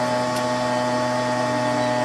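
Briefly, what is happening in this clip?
A steady electrical hum made of several fixed tones, unchanging throughout. It starts and stops abruptly, as if laid in over an edit.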